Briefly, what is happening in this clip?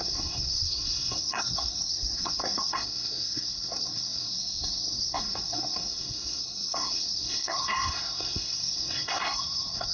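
A steady high-pitched insect chorus.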